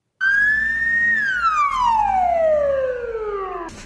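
Ambulance siren giving a single wail: after a short silence the pitch climbs briefly, then slides steadily down for about two and a half seconds and cuts off.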